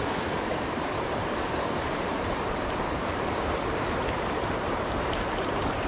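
Provo River rushing over a shallow rocky riffle: a steady, even rush of flowing water.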